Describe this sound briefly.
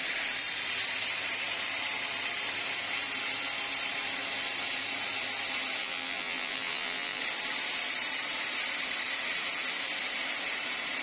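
Band sawmill running steadily: an even, continuous machine noise with a steady high hum from the blade.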